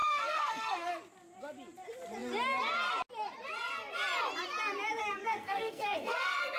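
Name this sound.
children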